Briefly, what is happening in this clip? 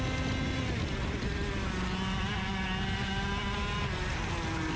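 IAME KA100 100cc two-stroke kart engine racing, heard from the driver's seat. Its revs climb steadily along each straight and fall away sharply when the driver lifts for corners.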